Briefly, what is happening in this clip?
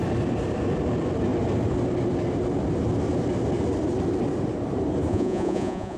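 Meitetsu 3300 series and 3100 series electric train, coupled, running past along the platform with a steady loud rolling noise.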